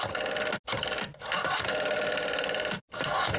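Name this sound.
telephone bell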